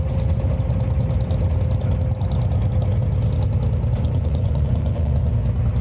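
Inboard diesel engine of a wooden abra water taxi running steadily underway, a deep, even drone with a faint constant hum above it.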